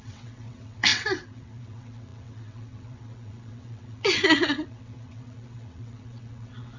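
Two short voice-like sounds, a brief one about a second in and a louder, longer one at about four seconds, over a steady low hum.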